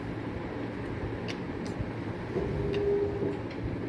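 Steady low background hum with a few faint clicks, and a brief steady tone lasting about a second near the three-second mark.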